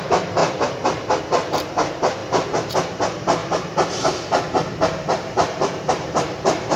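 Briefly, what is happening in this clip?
Two-foot narrow-gauge steam locomotive working out of sight.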